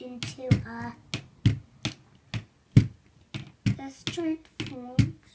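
An uneven run of sharp clicks, about three a second, with a child's short vocal sounds between them.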